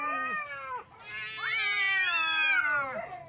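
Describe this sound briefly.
Domestic cats caterwauling at each other in a territorial standoff before a fight: long, wavering yowls that rise and fall in pitch, one after another with only a few brief pauses.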